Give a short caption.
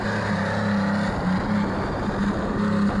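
Diesel engine of a modified pulling tractor revving hard under load as it drags the weight sled.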